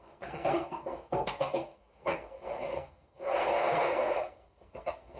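Scissors slicing through packing tape on a cardboard shipping box: short scrapes and taps of cardboard, then one long scraping cut of about a second a little past the middle, followed by more short scrapes.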